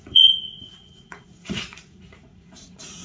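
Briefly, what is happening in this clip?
Hands squeezing and fiddling with a soft foam squishy toy on a tabletop: scattered small taps, rubs and rustles.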